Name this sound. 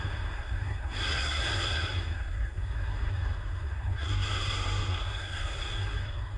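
breathing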